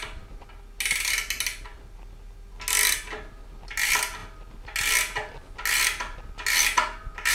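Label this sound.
ratchet wrench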